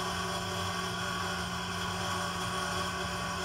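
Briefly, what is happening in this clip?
Steady electric hum and whir of a running fan or motor, one low tone held throughout over a faint hiss.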